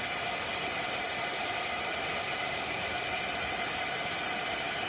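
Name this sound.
CNC router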